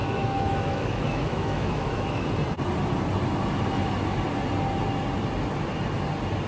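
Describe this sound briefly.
Automatic glass loading and unloading machine and its roller conveyor running.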